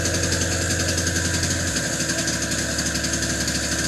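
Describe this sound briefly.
Norton PGI 1100 inverter generator's small two-stroke gasoline engine running steadily.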